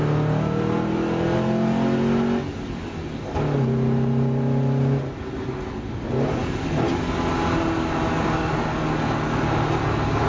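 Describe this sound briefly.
Porsche 550 Spyder's air-cooled flat-four engine, heard from the passenger seat, pulling hard with its pitch climbing in each gear and dropping at each shift or lift.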